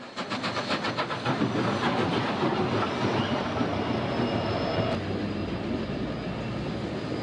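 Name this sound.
train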